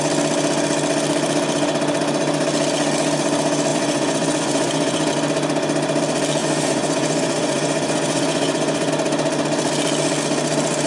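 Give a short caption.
Super 8 film projector running steadily, a constant mechanical hum and rattle picked up by a camcorder's microphone.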